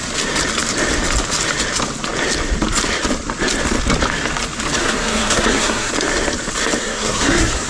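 Ibis Ripley AF full-suspension mountain bike ridden over dry, rooty singletrack: steady tyre noise on hard dirt, broken by frequent irregular clicks and knocks as the bike rattles over roots.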